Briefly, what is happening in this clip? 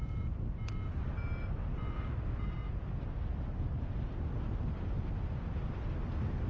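Paraglider variometer beeping in short tones that change in pitch, the audio climb signal that the glider is rising in lift.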